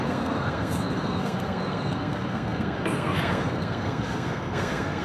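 Steady hum of road traffic, an even wash of noise with no single loud pass standing out.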